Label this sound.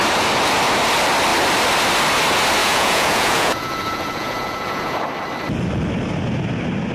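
jet engine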